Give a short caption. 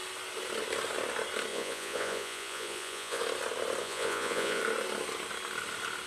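Panasonic electric hand mixer running steadily at a constant hum, its twin beaters whisking oil and powdered sugar in a plastic bowl, with uneven swells of churning and scraping as they move through the mixture.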